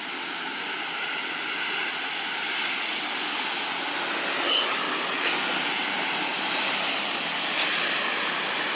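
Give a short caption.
Steady outdoor background noise.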